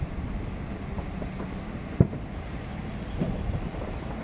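Distant fireworks bursting: a few dull booms, the loudest about two seconds in, over a steady low rumble.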